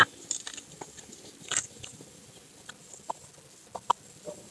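Biting into and chewing crunchy young kedondong (ambarella) fruit: one bite right at the start, then a few faint crunches and mouth clicks over near silence.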